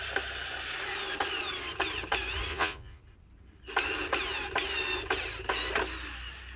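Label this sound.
cordless drill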